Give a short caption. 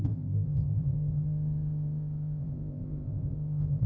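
Ford Expedition with an SPD Performance aftermarket exhaust, heard from inside the cab as it accelerates. The exhaust drone climbs steadily in pitch.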